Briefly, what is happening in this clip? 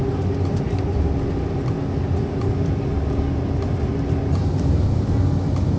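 Airliner cabin noise in cruise at about 30,000 ft: a steady low rumble with a couple of faint, even hums above it.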